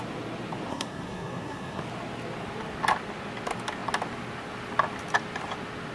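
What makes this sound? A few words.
printer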